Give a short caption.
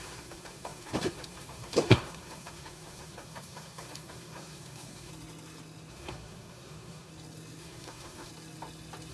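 Food being stirred in a pot on the stove over a faint sizzle and a steady low hum.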